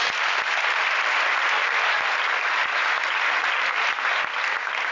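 Audience applauding: dense, steady clapping with a few sharper individual claps standing out.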